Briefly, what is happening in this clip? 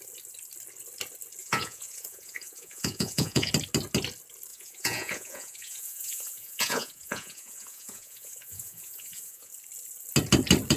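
Breaded fish pieces deep-frying in a large pot of hot oil: a steady sizzling hiss, with several spells of louder crackling as a slotted skimmer stirs the pieces.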